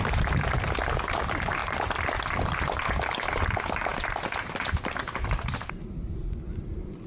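A crowd applauding, many hands clapping fast and densely, cutting off abruptly about five and a half seconds in.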